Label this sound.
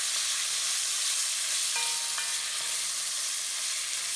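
frying fish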